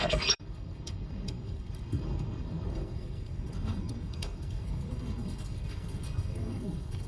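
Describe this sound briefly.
Strong tornado winds blowing on the microphone of handheld phone footage. The sound starts as a steady rushing noise.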